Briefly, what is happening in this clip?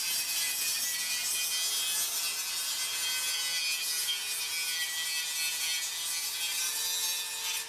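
Electric angle grinder running with a steady whine, its disc grinding weld beads off a steel cover.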